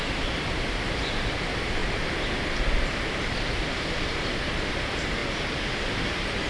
Soundscapes > Urban
Subject : Recording the Jardin Du Palais in Albi. Here facing the river to the north. Date YMD : 2025 July 25 09h29 Location : Albi 81000 Tarn Occitanie France. Soundman OKM-1 in ear binaural microphones. Weather : Light grey sky (with small pockets of light). A few breezes About 16°c Processing : Trimmed and normalised in Audacity.